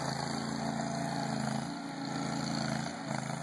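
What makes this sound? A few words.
skid steer engine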